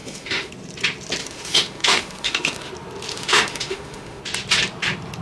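Clear plastic packaging crinkling and rustling in the hands, in scattered short crackles, the two sharpest about two and three and a half seconds in.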